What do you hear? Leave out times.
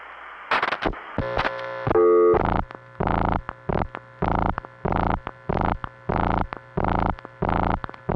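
Open telephone line hiss.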